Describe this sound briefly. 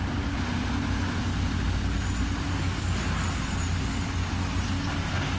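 Heavy diesel engines of a Caterpillar tracked excavator and a ten-wheel dump truck running steadily in a deep, even drone as the excavator swings its boom.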